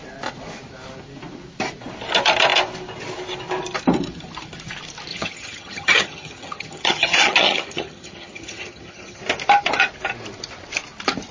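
Tomatoes being handled in a steel cooking pot: scattered clinks and knocks against the pot in a few short clusters.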